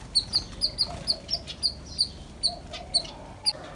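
Small aviary bird chirping: a rapid string of short, high-pitched chirps, about three a second.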